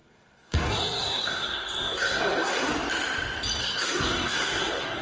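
Table tennis rally: a celluloid ball struck back and forth between bats and bouncing on the table, starting suddenly about half a second in, each hit a sharp ringing ping echoing in a large hall, about two hits a second.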